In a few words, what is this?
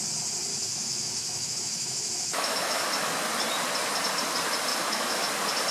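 insects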